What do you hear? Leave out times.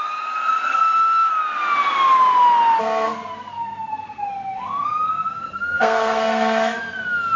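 Fire truck siren on an emergency run, wailing in long cycles.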